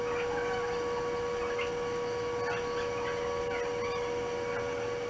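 A steady machine hum with a held tone, under faint scratching of a pencil drawing small squares on paper.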